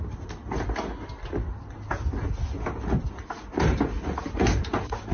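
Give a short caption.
Parts of a Keter Scala resin shed being knocked and rattled into place: scattered knocks and clicks.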